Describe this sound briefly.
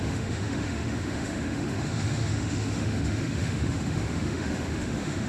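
Freight train of covered hopper cars rolling past: a steady rumble of steel wheels on rail with clickety-clack over the rail joints.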